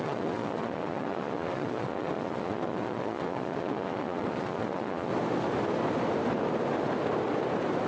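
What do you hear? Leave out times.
Steady rushing noise of wind and waves, even throughout, with no distinct engine tone.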